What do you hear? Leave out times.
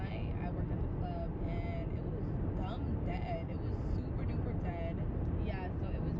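A woman talking inside a car's cabin while it drives, over a steady low rumble of road and engine noise.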